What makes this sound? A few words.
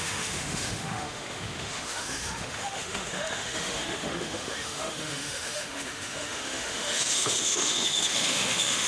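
R/C truck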